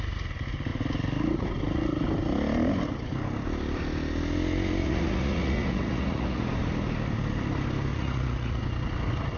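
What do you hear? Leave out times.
Dirt bike engine running hard under the rider, its pitch repeatedly climbing and dropping as the throttle is opened and rolled off.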